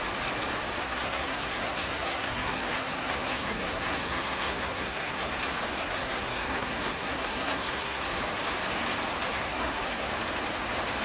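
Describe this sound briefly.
Steady rain falling on a corrugated tin roof, with water streaming off the roof's edge.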